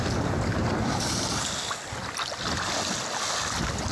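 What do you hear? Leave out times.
Wind buffeting the microphone over the wash of sea water running and splashing along the hull of a small sailing fishing boat under way.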